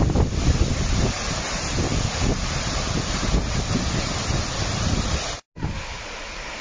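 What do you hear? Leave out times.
Waterfall pouring onto rocks and a pool close by, a loud steady rush of water with gusty buffeting on the microphone.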